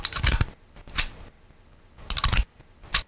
usb disk sounds
2 variations of inserting and extracting a usb disk.
disk, extract, no-background-noise, unplug, click, usb-disk, insert, pluging-in, inserting, drive, slide, usb, unpluging